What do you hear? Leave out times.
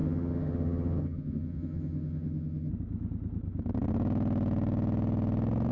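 Triumph Scrambler 1200 XC's 1200 cc parallel-twin engine running in stop-and-go city traffic, heard from the rider's seat.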